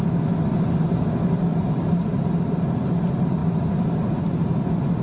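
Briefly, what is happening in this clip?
Steady engine and airflow noise inside the cabin of a Boeing 777-200 in cruise, an unchanging low rumble with no rises or breaks.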